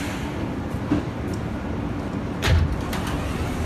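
Alstom-built R160A subway car running, heard from inside the car as a steady rumble, with a few light clicks and one sharp, loud clunk about two and a half seconds in.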